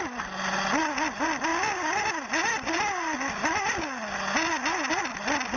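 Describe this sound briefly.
Alpha Dragon A830 nitro engine of a 1/8-scale RC buggy, heard close up from the car itself, revving hard and dropping off over and over as the car accelerates and brakes around the track.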